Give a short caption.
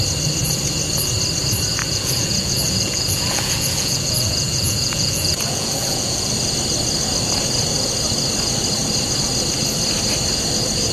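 Insects chirping in a steady outdoor chorus, several high trills layered at different pitches.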